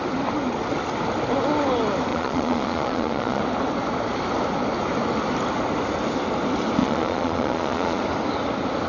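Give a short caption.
Steady wash of choppy estuary water and wind.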